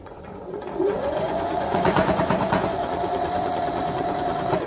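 Electric domestic sewing machine stitching a seam through a patchwork block. Its motor whine rises in pitch about a second in as it speeds up, then holds steady with a rapid ticking of the needle, and stops just before the end.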